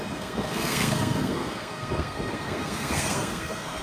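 Open-sided passenger tricycle moving along a road, a steady rumble of road and wind noise. Two louder swells of rushing noise come about a second in and again just after three seconds.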